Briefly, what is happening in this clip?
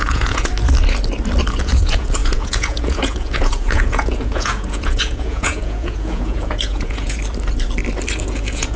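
Close-miked chewing and biting of spiced chicken masala and bhuna kichuri, a dense run of quick wet mouth clicks and crackles, with hands pulling the chicken apart.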